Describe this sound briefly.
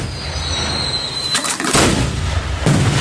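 Aerial firework shells fired from mortar tubes at close range: four sharp booms, the last two in quick succession, over a steady low rumble of shells going off.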